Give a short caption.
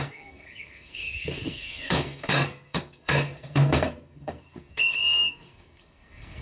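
Hammer blows on a hardened steel center punch, made from a ground-down Allen key, driving into a crimped steel terminal on a handbrake cable held in a bench vise. About a dozen sharp metal strikes come in irregular groups.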